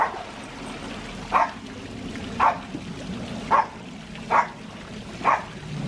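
A small dog barking at the edge of a pool, six single barks about a second apart.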